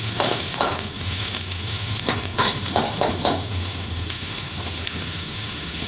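Sliced shallots and garlic sizzling in hot oil in a metal wok. A metal spatula scrapes and clicks against the pan as they are stirred, with the scrapes coming thick in the first four seconds and fewer after that.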